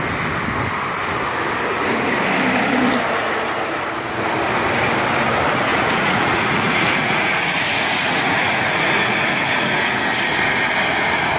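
Jet airliner's engines running at high power as it moves along the runway, a steady loud rush with a brief dip about three and a half seconds in.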